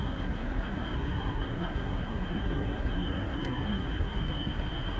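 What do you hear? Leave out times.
F-15C Eagle jet engines running steadily at a distance, a high turbine whine with two tones drifting slowly down in pitch over a rushing roar.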